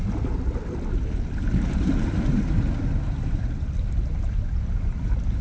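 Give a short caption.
Wind buffeting the microphone with a steady low rumble, over small sea waves lapping against shoreline rocks.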